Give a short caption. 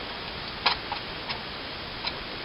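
Plastic slotted spatula stirring rice in a nonstick frying pan.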